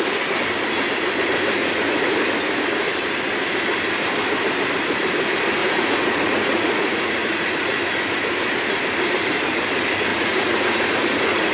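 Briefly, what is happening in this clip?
Freight train cars rolling past close by: a steady, loud rush and rumble of steel wheels on rail from open hopper cars.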